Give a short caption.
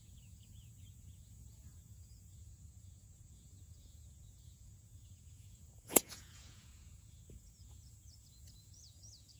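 A golf driver striking the ball off the tee.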